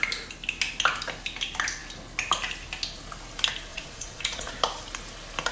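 Flour-battered chicken pieces frying in hot oil in a pan, the oil sizzling with irregular sharp crackles as pieces are added one at a time.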